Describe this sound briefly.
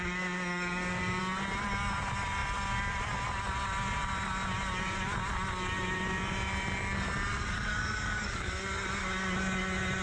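IAME KA100 100cc two-stroke kart engine heard from the driver's seat on track.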